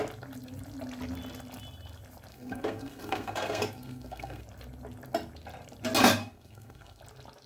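A spatula stirring thick curry gravy in a pan, scraping and knocking against it in short bouts. The loudest knock comes about six seconds in.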